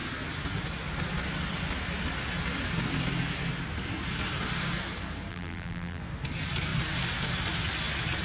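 Steady outdoor background noise: a low rumble under a high hiss, with the hiss dropping away for about a second and a half a little past the middle.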